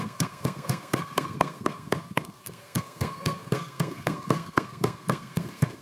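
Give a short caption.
Steel cleaver mincing fish and sliced lemongrass on a wooden chopping block.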